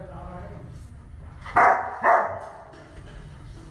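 A large dog barking twice, two loud barks about half a second apart near the middle.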